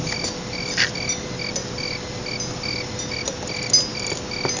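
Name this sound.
cricket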